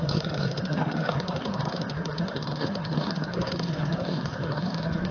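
Boat engine running with a steady low hum, under an even hiss of water and wind noise.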